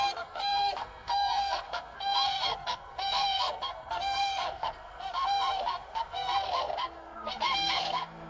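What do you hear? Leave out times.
Common cranes giving their unison call.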